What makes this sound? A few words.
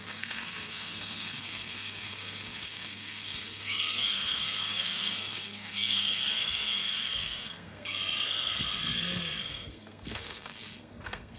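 toy motor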